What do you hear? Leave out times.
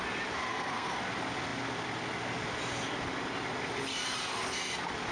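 Forklift engine running steadily while loading steel plates along a roller table into a container.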